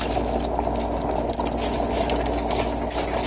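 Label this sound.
boiling pot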